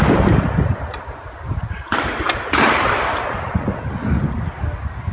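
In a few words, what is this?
shotgun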